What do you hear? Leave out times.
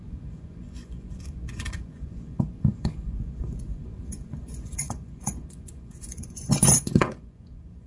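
Small brass and steel lock parts clicking and clinking as a padlock cylinder is taken apart by hand.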